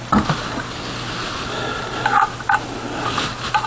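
A few sharp plastic clicks and knocks from a USB power adapter and its cable being handled: one clear click about a third of a second in, then several lighter clicks in the second half.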